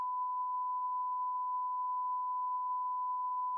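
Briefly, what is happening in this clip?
A steady 1 kHz sine-tone bleep held without a break, a censor bleep laid over a woman's talk so that none of her words are heard.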